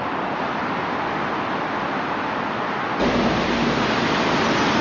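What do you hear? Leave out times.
Steady roar of heavy motorway traffic, with faint rising and falling tones of vehicles passing, mixed with the rush of river water over shallow rapids below.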